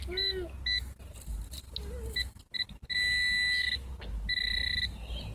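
Handheld metal-detector pinpointer beeping at one fixed pitch, first in short beeps and then in two longer steady tones about two and a half and four seconds in, as it closes in on a metal target. Low wind rumble underneath.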